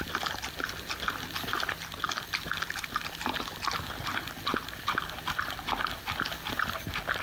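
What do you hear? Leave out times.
A boxer dog licking and smacking its mouth and tongue on sticky peanut butter.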